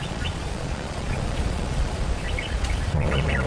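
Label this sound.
bulbul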